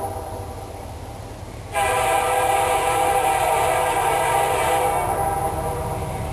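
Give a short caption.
Freight train's full-cowl diesel locomotive sounding its air horn for the grade crossing: two long blasts, a short one and a long one, over the low rumble of the engine.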